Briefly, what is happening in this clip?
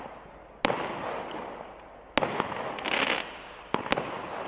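Consumer firework cake firing a long series of aerial shots, about twenty in all.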